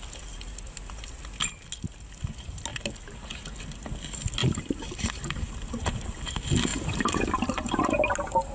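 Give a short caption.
Underwater water noise from a spearfisher's camera: gurgling and water movement with scattered sharp clicks and knocks, swelling louder several times.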